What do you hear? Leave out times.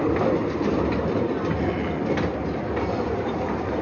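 Children's mini train ride rolling around its small circular steel track: a steady rumble of the wheels on the rails, with light, irregular clicks.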